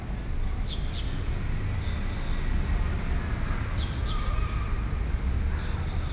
YiJiang Park, Taipei City - Sitting in the park
Sitting in the park, Traffic Sound
Please turn up the volume
Binaural recordings, Zoom H4n+ Soundman OKM II
Taipei City, Taiwan, 17 February 2014, 16:27